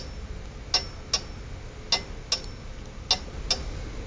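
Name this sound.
clock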